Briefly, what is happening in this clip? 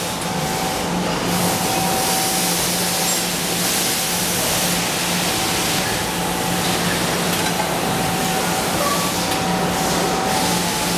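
Aluminum cookware production-line machinery running, presses and conveyor belt together: a loud steady noise with a low hum and a thin steady whine over it.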